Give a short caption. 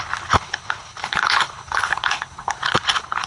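A sheet of origami paper being folded and creased by hand: soft rustling and crinkling.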